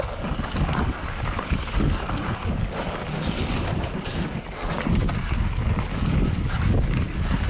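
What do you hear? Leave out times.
Wind buffeting the microphone of a camera on a mountain bike rider, over the rumble of the bike's tyres on a dirt trail, with scattered knocks and rattles as the bike goes over bumps.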